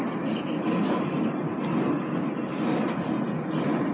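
Steady low background noise, an even hum-like rush with no distinct knocks or tones.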